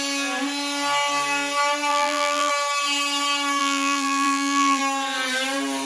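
Cordless drill running steadily as a hole saw cuts through the particleboard floor of a vanity cabinet, its motor pitch sagging briefly near the end.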